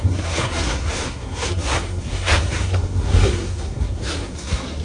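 Scattered rustles and light knocks from hands working on a Wonderfold W4 Elite stroller wagon's fabric seat and metal frame, over a steady low rumble.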